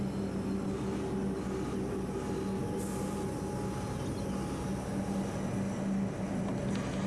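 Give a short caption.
Electric suburban train moving along the platform, with a steady electrical hum over a continuous rumble of wheels on rail.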